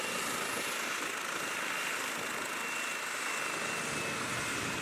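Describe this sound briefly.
Medevac helicopter landing.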